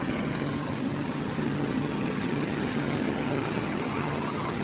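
Engines of several microstock race cars running as they circle a dirt oval: a loud, steady, continuous drone.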